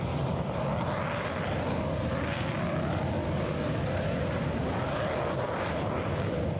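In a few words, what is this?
jet engine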